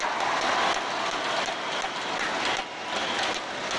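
Arena crowd clapping in unison, sharp claps about three a second, just after a point is won; a crowd cheer dies away as the clapping starts.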